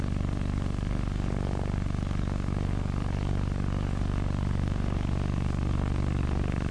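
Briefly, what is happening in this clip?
Aircraft engine running steadily, heard as an even, rumbling noise on an old film soundtrack.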